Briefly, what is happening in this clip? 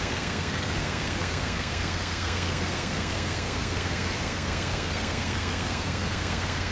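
Robinson R22 helicopter in flight, heard from the cabin: a steady, loud rushing noise over a constant low drone.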